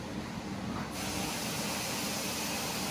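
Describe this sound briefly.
Carpet cleaning extractor wand spraying and vacuuming carpet.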